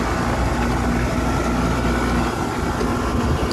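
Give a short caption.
Steady mechanical hum of rooftop air-conditioning condensing units running, their fans and compressors giving a constant low drone with several steady tones, broken by a few light knocks.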